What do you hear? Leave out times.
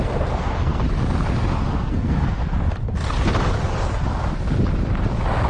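Wind buffeting a GoPro's microphone as a skier moves fast downhill, with the skis hissing over groomed snow.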